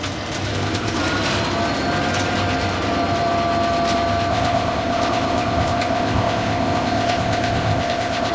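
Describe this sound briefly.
Diesel locomotive rolling down the track, heard from the cab: a steady rumble and clatter with a few sharp clicks.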